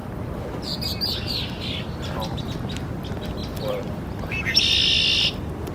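Songbirds in the trees calling: a run of high falling notes about a second in, then a loud buzzy trill near the end that stops abruptly, over a steady low background hum.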